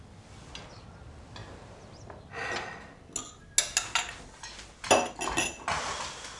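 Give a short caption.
A short breathy sound from a person.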